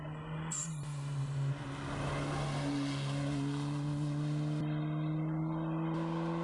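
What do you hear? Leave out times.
Small hatchback rally car's engine at high revs, pulling hard as it accelerates away.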